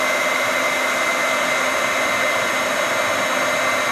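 Darice Heat Tool embossing heat gun running steadily: an even rush of hot air from its fan with a thin high whine over it, as it melts gold embossing powder on the card.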